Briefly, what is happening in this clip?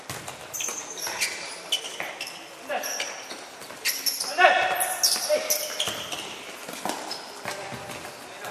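Futsal players shouting and calling to each other on an indoor court, mixed with the short knocks of the ball being kicked and bouncing on the hard floor.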